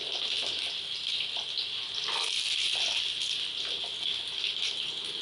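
Shallots and garlic cloves frying in hot oil in a stainless steel pan: a steady sizzle with scattered crackles, swelling briefly about two and a half seconds in.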